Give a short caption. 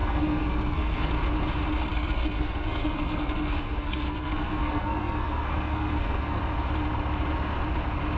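Motorcycle engine running steadily, with an even low rumble and a constant drone and no revving.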